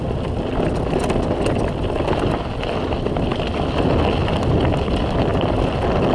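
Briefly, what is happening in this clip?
Mountain bike rolling fast downhill on a dirt road: wind rushing over the microphone and tyres rumbling on the loose surface, with a few sharp knocks and rattles from the bike.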